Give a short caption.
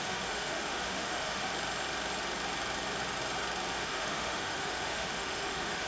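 16mm film projector running: a steady mechanical whir and clatter from the motor and the film moving through the gate, unchanging throughout.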